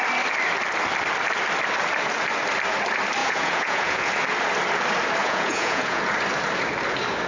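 Arena crowd applauding steadily, easing off slightly near the end.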